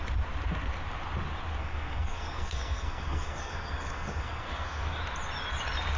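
Wind rumbling on the microphone over a steady outdoor hiss, with a small bird giving a quick run of short, high chirps about halfway through.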